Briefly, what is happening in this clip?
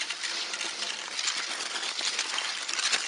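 Cross-country skis scraping and crunching over hard, packed snow, with many small clicks from pole tips striking the crust.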